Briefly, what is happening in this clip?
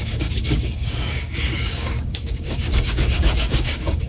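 A folded cloth and fingernail rubbing along the edge of an iPad's aluminium frame, scrubbing isopropyl alcohol over old screen-adhesive residue to clean the mating surface; a faint, steady rubbing.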